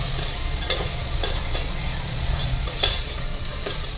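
Chopped vegetables (carrot, beans, potato, onion and mint) sizzling in oil in a stainless steel pot as they are stirred with a ladle, with a few sharp scrapes of the ladle against the pot. This is the sautéing of the vegetables for vegetable brinji rice.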